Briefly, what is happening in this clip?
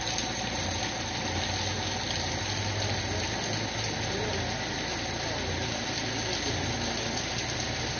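Steady rain falling on a wet paved square, an even hiss, with a low vehicle engine rumble underneath.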